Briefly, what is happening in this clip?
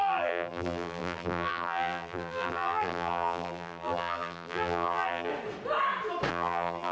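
Women's wrestling match: thuds and slams of bodies hitting the ring and canvas, mixed with loud shouts and yells, several of them falling sharply in pitch, echoing in a large hall.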